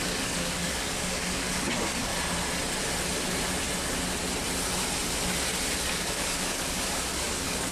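Steady sizzling hiss of chicken masala cooking in a non-stick pan as yogurt is stirred in, with a few light taps of a silicone spatula. A faint low hum runs underneath.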